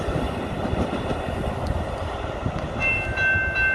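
Metra commuter train rumbling past over the rails. About three seconds in, a train horn sounds a chord in several short blasts.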